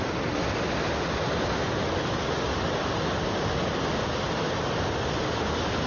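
River water rushing over a low rocky fall and rapids: a steady, unbroken rush.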